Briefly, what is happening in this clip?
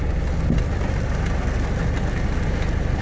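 A car engine idling steadily, heard from inside the cabin.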